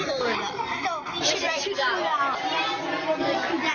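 Indistinct chatter of several children talking at once in a classroom, with no single clear voice.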